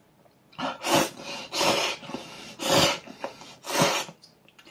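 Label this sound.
noodle slurping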